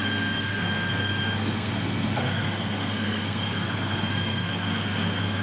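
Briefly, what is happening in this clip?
Laser cutting machine running while cutting an acrylic sheet.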